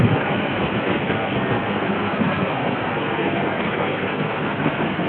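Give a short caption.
Steady rushing of water churning in a stone canal lock chamber, with a low steady hum beneath it.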